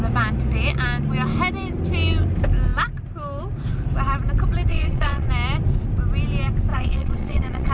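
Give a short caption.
A woman talking over the steady low road and engine rumble inside the cab of a moving converted work van.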